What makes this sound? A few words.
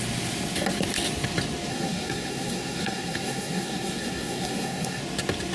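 clicks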